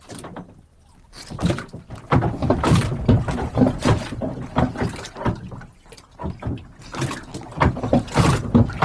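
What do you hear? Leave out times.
A boat moored at a dock, rocking on the water.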